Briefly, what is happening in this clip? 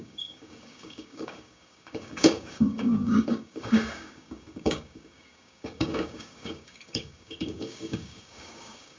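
Small plumbing fittings being handled and fitted together by hand: scattered clicks and light knocks of metal and plastic parts, with rustling of hands and clothing between them.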